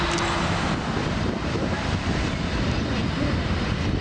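Jet engines of a Boeing 737-800 (CFM56-7B turbofans) running at high thrust on the runway as the airliner takes off: a steady, continuous jet noise with a strong low rumble.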